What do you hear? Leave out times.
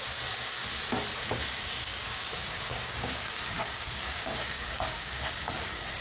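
Diced potatoes, red onion and green chilies sizzling in oil in a frying pan, with a steady hiss and the clicks and scrapes of a wooden spatula against the pan as they are stirred.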